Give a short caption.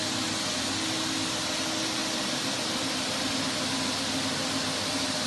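Roll Woody parquet floor sander running steadily, its rotating ceramic abrasive discs (grit 60) grinding UV lacquer off a wooden parquet floor. The attached dust-extraction vacuum hisses along with it.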